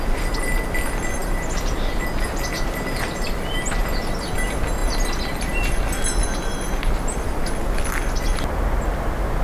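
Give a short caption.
Outdoor breeze: an even rush of wind.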